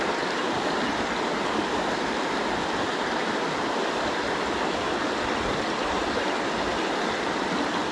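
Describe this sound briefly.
Steady rush of flowing creek water.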